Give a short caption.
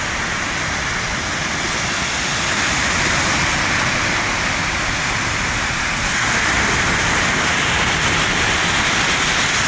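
Small surf breaking and washing up a sandy beach, a steady rushing noise.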